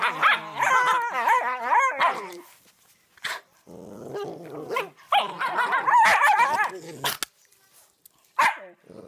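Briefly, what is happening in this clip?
Dogs growling at each other in play, in several drawn-out bouts of wavering, pitched growls and grumbles with short pauses between them.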